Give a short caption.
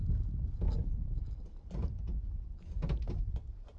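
Wind buffeting the microphone as a continuous low rumble, with scattered knocks and clicks from a plastic pole being worked in a deck fitting.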